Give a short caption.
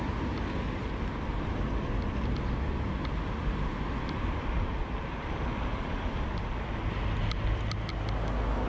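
Ride noise from an electric scooter at about 26 km/h: wind buffeting the handlebar camera and the small tyres rumbling on the pavement, with a few light clicks and rattles.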